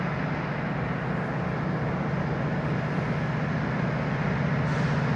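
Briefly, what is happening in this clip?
Distant GO Transit commuter train's diesel engine drone as the train approaches, a steady low hum growing gradually louder.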